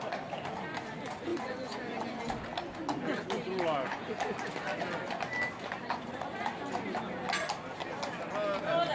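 A horse's hooves clip-clopping on a paved street as it draws a carriage past, mixed with a crowd chattering.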